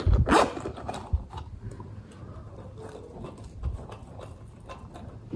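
Zipper on a small pineapple-shaped zip pouch pulled open in one quick rasp about half a second in, followed by soft clicks and rustles as the pouch is handled.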